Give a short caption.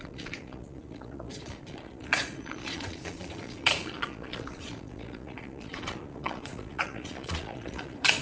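Siberian husky eating cheese-ball snacks off a plate: faint, irregular chewing and crunching.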